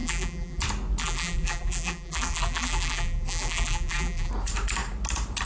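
Typing on a computer keyboard: a run of quick, irregular keystroke clicks.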